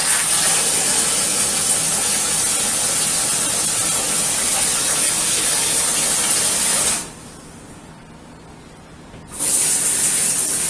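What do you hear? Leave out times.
Kitchen faucet running water into the sink as a steady rush.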